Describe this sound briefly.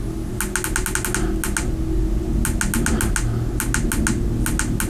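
Rapid button clicks from a Basspal Bluetooth shower speaker being pressed over and over to step its clock setting.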